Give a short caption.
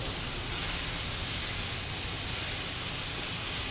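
Diced potatoes and onion frying in hot oil in a pan on an induction cooktop at its max-sear setting, a steady sizzle with a few faint clicks.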